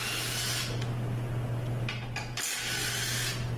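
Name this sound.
power drill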